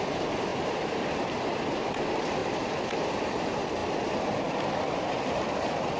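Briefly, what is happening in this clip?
Whitewater rapid rushing steadily, an even unbroken noise, with a few faint brief clicks and calls over it.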